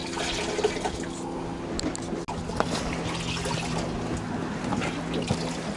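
Wet squelching and dribbling as liquid attractant is squeezed from an ampoule and worked into damp porridge groundbait, with small clicks and a faint steady low hum underneath.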